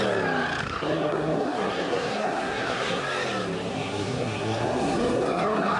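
Pickup truck doing donuts: the engine revs up and down over and over while the spinning rear tyres squeal. The sound cuts off suddenly near the end.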